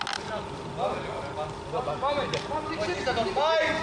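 Men's voices calling out across the pitch, fainter at first and louder near the end. There is a brief burst of sharp clicks right at the start.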